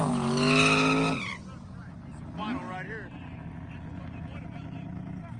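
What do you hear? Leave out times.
Drag-racing street car engines running loud and steady at the line.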